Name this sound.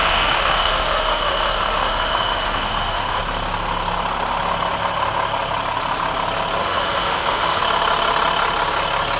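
diesel engine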